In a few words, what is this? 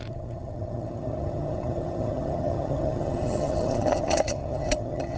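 rummaging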